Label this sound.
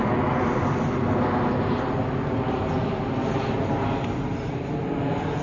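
engine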